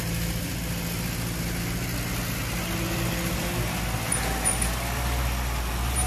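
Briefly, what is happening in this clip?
Heavy diesel engine of earthmoving machinery running with a low, steady drone, its pitch shifting a few times as it works.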